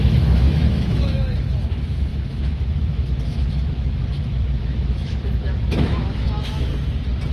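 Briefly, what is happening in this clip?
Steady low rumble of a vehicle in motion, heard from on board.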